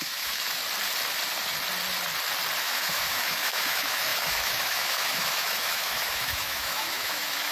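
Fountain jets splashing steadily into an ornamental pool: an even rushing hiss of falling water that swells up at the start and then holds level.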